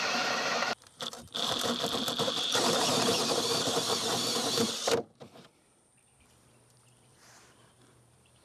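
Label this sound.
hole saw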